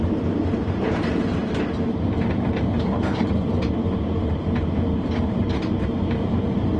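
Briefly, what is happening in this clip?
Cab sound of a 1958-built DB class E10 electric locomotive running along the line: a steady hum and rumble, with irregular clicks of the wheels over the track.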